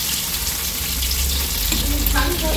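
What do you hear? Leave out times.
Hot oil sizzling steadily in a kadai as balls of mung dal batter deep-fry.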